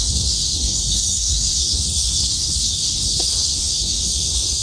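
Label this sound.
insects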